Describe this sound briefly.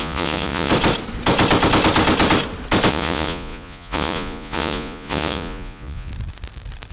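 Deck-mounted M2 Browning .50-calibre heavy machine gun firing long bursts of rapid shots, broken by short pauses.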